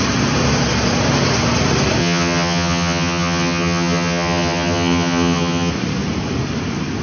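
Steady motor-vehicle engine hum and hiss, slowly fading.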